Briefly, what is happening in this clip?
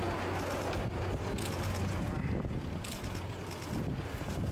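Jet engines of a Xian H-6K bomber running loud on the airfield.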